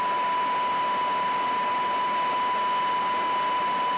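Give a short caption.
Helicopter cabin noise: the turbine and rotor drone steadily, with a loud high whine held on one pitch.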